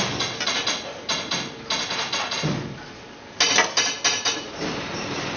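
Quick, light metallic taps and clicks, several a second, from hands working a hair tuft and a small brass ferrule on a brush-maker's bench. After a short lull past the middle the taps come louder and closer together.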